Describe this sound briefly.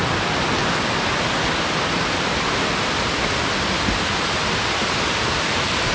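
Steady, even rush of flowing water from the river and cascades, with no separate events.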